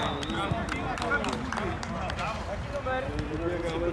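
Footballers' and spectators' voices calling and shouting across an outdoor pitch, with no clear words, and a few short sharp knocks among them.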